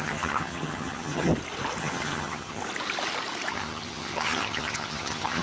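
Small waves lapping and breaking on a sandy shore, with wind rumbling on the microphone. A louder low thump comes about a second in, and the low wind rumble drops away about halfway through.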